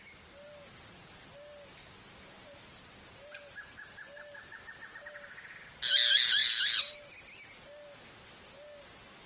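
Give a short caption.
Boat-billed flycatcher calling.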